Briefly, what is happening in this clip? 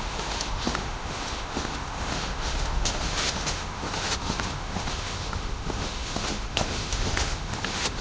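Footsteps of a person walking at a steady pace on paving stones, with a low steady background rumble.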